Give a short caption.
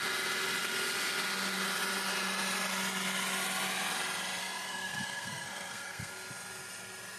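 Radio-controlled scale Bell 206L model helicopter with its rotors at speed, a steady whine from the motor and rotors.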